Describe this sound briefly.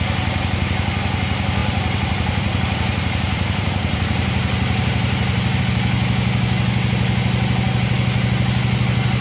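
Large band sawmill running steadily, its blade sawing through a log of old coconut wood, with a steady low hum from the drive.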